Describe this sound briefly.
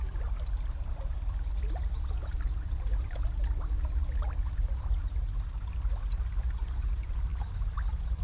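Small river flowing: a steady rush of water with small gurgles and drips.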